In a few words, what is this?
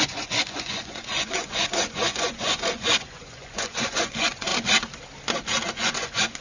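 hand saw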